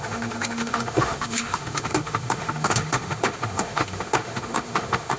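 Small precision screwdriver backing screws out of a 3D-printed plastic case: a string of light, irregular clicks and ticks, about two to three a second.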